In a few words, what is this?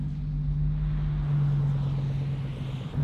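truck engine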